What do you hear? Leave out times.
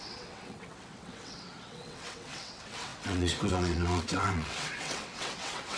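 A brush scrubbing over bare brickwork in quick back-and-forth strokes as a damp-proofing liquid is painted onto the bricks, in two spells.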